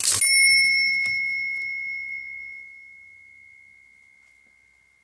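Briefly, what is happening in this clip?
Manual typewriter typing a quick burst of keystrokes, the typebars clacking against the platen.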